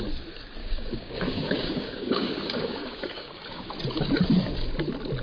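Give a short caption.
A hooked fish thrashing and splashing in shallow, weedy water at the bank as it is hauled in on a pole and line.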